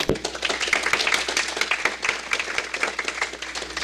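Audience applauding, a dense patter of hand claps that thins out near the end.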